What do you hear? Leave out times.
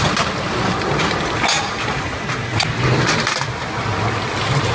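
SP-3503B powder tray filling and sealing machine running, with a steady mechanical hum.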